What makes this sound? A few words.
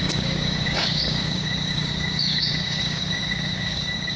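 insect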